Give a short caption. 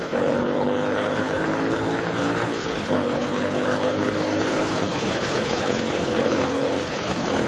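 Royal Enfield Continental GT 650 parallel-twin engine at hard acceleration, its pitch rising and falling back at three upshifts.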